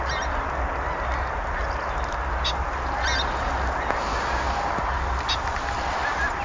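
A flock of wild geese calling high overhead: short, scattered honks over a steady rumble of wind on the microphone.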